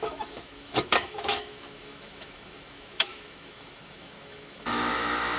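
A few knocks and clicks at the electrical box, a sharp click about three seconds in, then near the end the 2016 5-ton Rheem central AC condenser starts all at once into a steady hum from its compressor and newly replaced fan motor.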